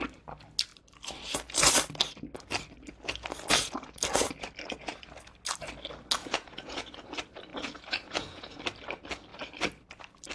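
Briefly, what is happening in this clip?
Close-miked eating of black bean noodles (jjajangmyeon).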